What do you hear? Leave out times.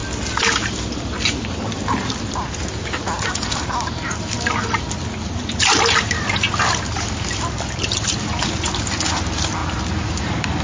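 Live fish flapping and slapping against a wet cast net and the ground as they are picked out of the mesh by hand, in sharp irregular wet slaps.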